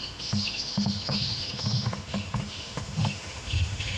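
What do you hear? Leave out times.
Outdoor ambience of insects and birds chirping in a steady, dense chorus.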